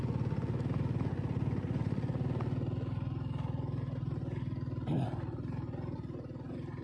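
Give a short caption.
Motorcycle engine running steadily under load as the bike climbs a steep, rocky dirt track.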